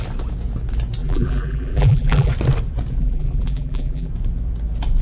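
Trading cards and plastic card sleeves being handled on a tabletop: scattered light clicks and soft plastic rustling.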